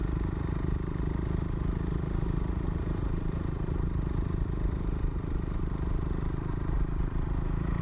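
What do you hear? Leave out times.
Single-cylinder engine of a Husqvarna Svartpilen 401 with a Leo Vince LV-10 exhaust running under way.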